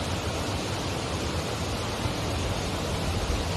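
A steady rushing noise with a low rumble underneath.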